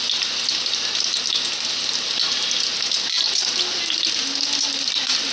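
Breaded chicken cordon bleu roll frying in hot oil in a stainless steel pot: a steady sizzle with irregular crackles and pops.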